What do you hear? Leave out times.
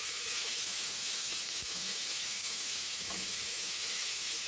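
Diced carne seca (dried salted beef) sizzling steadily as it fries in olive oil with onion and garlic. A silicone spatula stirs it, with a few light scrapes against the pot.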